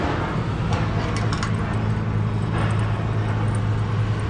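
A steady low engine hum with scattered light metal clinks and brief rustling from tarp bungee hooks being handled on a flatbed trailer.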